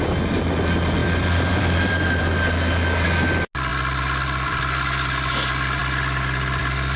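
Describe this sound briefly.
Two tractor diesel engines in turn.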